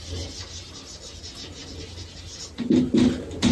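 Dry-erase marker writing on a whiteboard: faint, then a few quick pen strokes across the board near the end.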